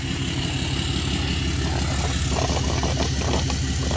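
Large vehicle engine idling steadily, a low even rumble.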